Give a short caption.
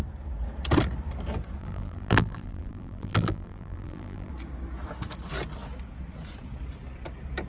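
Plastic dashboard trim clips of a 2013 Hyundai Santa Fe popping loose as the panels around the stereo are pried off: a series of sharp clicks and snaps at irregular intervals over a steady low rumble.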